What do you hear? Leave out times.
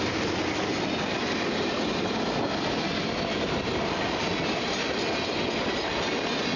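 Empty centre-beam lumber flatcars rolling fast past the camera, a loud, steady rumble with the wheels clattering.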